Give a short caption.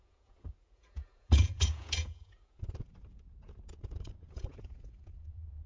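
Metal tools clanking and rattling against a hydraulic cylinder while its gland is being worked loose.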